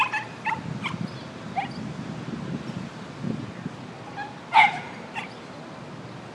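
A string of short, sharp animal calls, several in quick succession at the start and a louder pair about four and a half seconds in, over a low rumble of wind on the microphone.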